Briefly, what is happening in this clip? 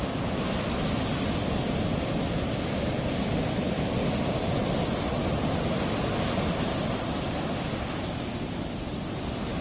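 Ocean surf: a steady rushing wash of breaking waves, swelling and easing gently.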